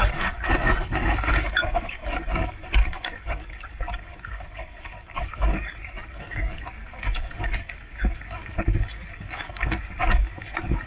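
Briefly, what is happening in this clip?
Footsteps walking on a packed, snow-covered path: a steady run of short scuffs and impacts at walking pace, over a low rumble.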